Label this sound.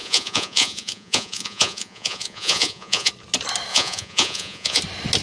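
ratchet wrench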